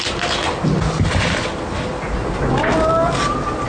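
Knife peeling dry onions by hand: small clicks and crackles of onion skin, with a sharp knock about a second in. A brief voice-like sound comes near three seconds in.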